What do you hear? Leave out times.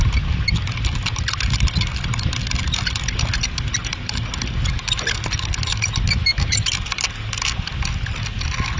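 Underwater sound picked up by a camera lowered on a bait rig: a steady low rumble with many sharp clicks and crackles.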